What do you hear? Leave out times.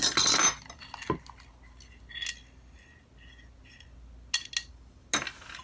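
Hand tools and small metal parts clinking and clattering on a workbench. There are scattered clinks.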